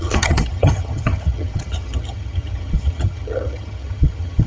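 Scattered keystrokes and clicks on a computer keyboard: a quick run of taps in the first second and a half, then a few isolated clicks.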